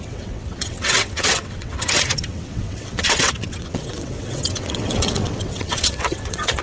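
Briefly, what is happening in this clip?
Metal tools and hardware on a lineman's tool belt jangling and clinking in irregular clusters, with knocks against an extension ladder as he moves on it. Underneath is a steady low rumble of wind on the microphone.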